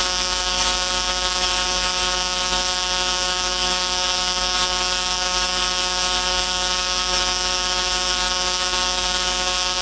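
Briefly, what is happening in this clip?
Steady electrical hum with a constant hiss, unchanging, with no other sound.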